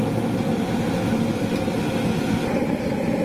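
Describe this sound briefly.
Forced-air diesel burner of a homemade drum furnace running: a loud, steady rush of flame and air with the whine of its three-stage vacuum-cleaner-motor blower.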